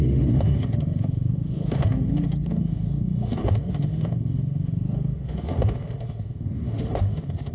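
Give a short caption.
Dirt bike engine idling with a steady low rumble.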